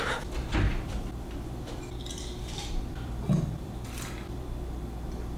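Light handling sounds: a short rustle at the start as a sneaker is handled close up, then a few soft knocks and thumps, the clearest a little under half a second in and about three seconds in.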